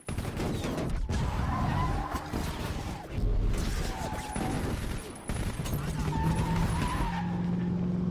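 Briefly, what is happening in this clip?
BMW 7 Series' tyres squealing in several long skids as the car spins and slews at speed, over its V8 engine running hard, with rapid gunfire crackling through the mix.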